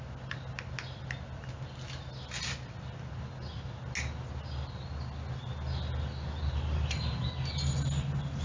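Scattered light clicks and taps of plastic PVC pipe caps being handled, with a sharper click about four seconds in, over a steady low outdoor rumble. Faint high chirps come near the end.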